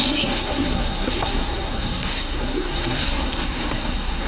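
Dove cooing softly in woodland, with a short high bird chirp at the start and another brief call near the end.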